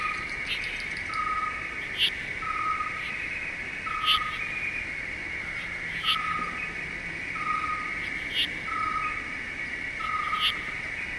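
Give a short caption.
Nature ambience: a steady insect trill.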